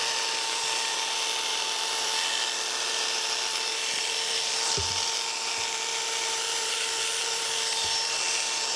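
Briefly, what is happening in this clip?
Electric hair clippers running with a steady hum, cutting short hair at the back and sides of a man's head.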